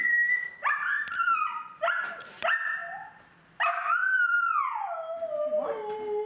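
Several Ragdoll cats meowing loudly over one another: about five long, drawn-out cries that bend up and down in pitch. A long cry about three and a half seconds in slides down and then holds low, steady and plaintive until the end.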